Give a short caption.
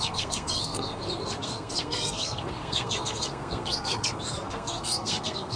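Twite singing: quick phrases of fast, twittering chirps, one after another, over a steady background hiss.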